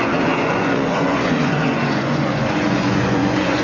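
Race trucks' engines running hard as they pass on the track, several engine notes overlapping and shifting slightly in pitch.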